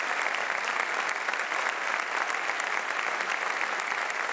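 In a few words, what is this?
applause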